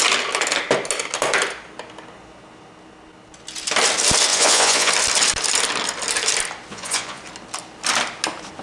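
A bundle of paintbrushes clattering together as they are handled, their handles knocking in dense rattling clicks. Two bouts of rattling, a pause of about two seconds between them, then a few scattered clicks.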